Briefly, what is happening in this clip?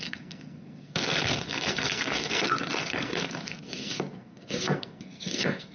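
A kitchen knife slicing onion on a wooden chopping board: dense scraping and cutting.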